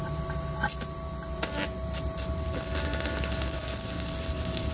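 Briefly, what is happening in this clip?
Stick-welding arc from an inverter welder set to 90 amps, burning a 3.2 mm E6013 rod.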